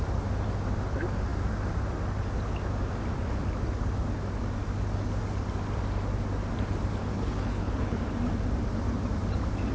seagulls, traffic noise
the city, the country & me: july 6, 2011
Lelystad, The Netherlands, 6 July 2011, ~15:00